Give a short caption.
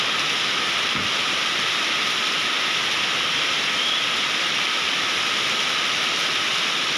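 Heavy rain pouring steadily onto flooded pavement and standing water, a dense unbroken hiss of splashing drops.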